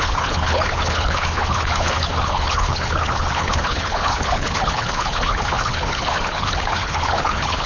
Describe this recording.
A small river into the woods, in a very beautiful and bucolic place.